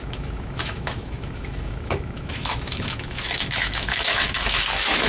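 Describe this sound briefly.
Hockey trading cards being handled and flipped through by hand, cards sliding and flicking against each other. There are two longer stretches of rustling, with scattered sharp clicks between them.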